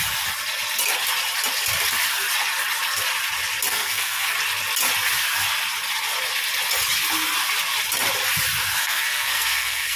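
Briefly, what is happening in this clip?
Fried fish heads and potatoes sizzling in a stainless-steel kadai as they are fried down in spice paste (kasha) and stirred with a spatula.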